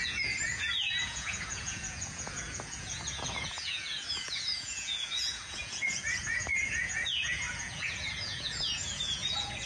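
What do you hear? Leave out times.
Dawn chorus of many birds chirping and trilling without pause.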